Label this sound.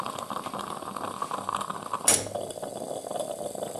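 moka pot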